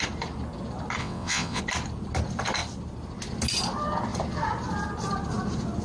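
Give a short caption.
Hand tools and metal fittings clicking and clinking in scattered sharp knocks as a pressure gauge is worked loose from an air compressor's pressure switch block held in a vise.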